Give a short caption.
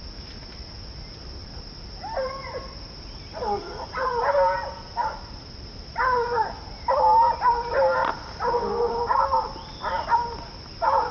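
Hunting dogs barking in short repeated bursts.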